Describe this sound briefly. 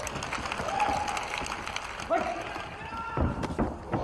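Short shouts from voices in the hall over a run of sharp thuds and stamps: the fighters' feet moving on the ring canvas.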